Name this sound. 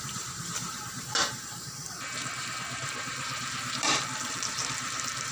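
frying food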